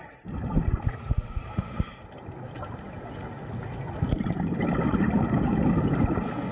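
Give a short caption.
Scuba breathing heard through an underwater camera: swells of exhaled regulator bubbles rumbling, with a higher hiss of inhalation between them.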